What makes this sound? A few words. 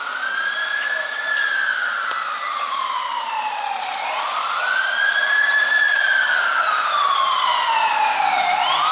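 siren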